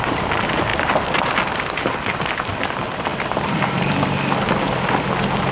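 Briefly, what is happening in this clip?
Vehicle rolling slowly on a gravel road: tyres crunching and crackling over loose gravel above a low, steady engine hum.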